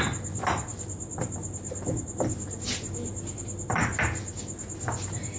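Scattered short knocks and scrapes of hands working soil and objects in a terracotta planter, several over the few seconds, the loudest pair about four seconds in. A steady high cricket trill runs underneath.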